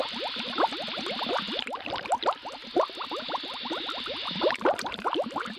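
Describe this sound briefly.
Hot-spring waterfall pouring and splashing close by, a dense, loud spray of water hitting the pool.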